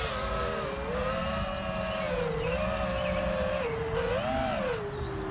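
Freestyle FPV quadcopter's brushless motors and propellers whining in flight on a 4S battery. The pitch swoops up and down repeatedly as the throttle is worked, over a low wind rumble.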